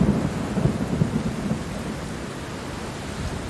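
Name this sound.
rain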